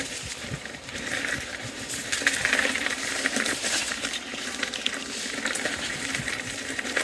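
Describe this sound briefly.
KingSong KS-18XL electric unicycle's tyre rolling over a gravel trail, crunching and crackling on the loose stones.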